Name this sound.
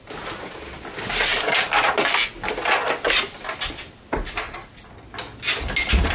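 toy blaster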